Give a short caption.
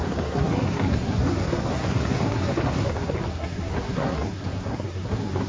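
Wind rushing over the microphone and the engine of the vehicle carrying it, running steadily at road speed.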